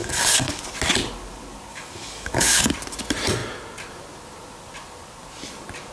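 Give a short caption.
Pokémon trading cards being slid one at a time off a hand-held stack and moved to the back.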